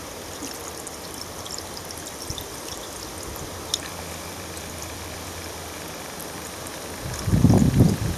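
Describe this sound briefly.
Pond water pouring from a bucket into a stacked mesh sieve, a steady pour onto standing water.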